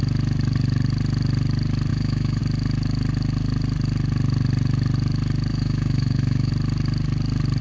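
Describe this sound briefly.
Yamaha XT660Z's single-cylinder four-stroke engine held steady at about 3000 rpm, heard through a Dominator aftermarket exhaust fitted with its medium dB killer baffle.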